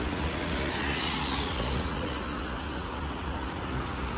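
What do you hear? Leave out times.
Road traffic.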